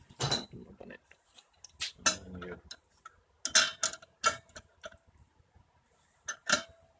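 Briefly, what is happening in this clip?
Adjustable steel wrench clinking and knocking against the brass fittings of a hydrogen cylinder valve as the fill adapter is loosened: scattered sharp metallic clicks.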